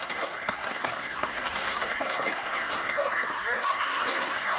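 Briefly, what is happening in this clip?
Plastic streamers on a ring-sport decoy's stick rustling and swishing as he shakes them at a biting dog.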